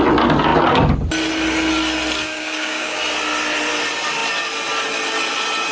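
Cordless circular saw running and cutting through a sheet of 7/16-inch OSB, a steady whirring cut that holds an even level. It is preceded by about a second of loud clatter and scraping.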